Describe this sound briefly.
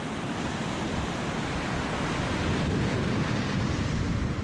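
Ocean surf breaking and washing up the beach, with wind buffeting the microphone.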